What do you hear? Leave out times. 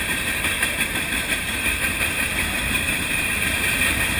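Freight train cars rolling past at close range.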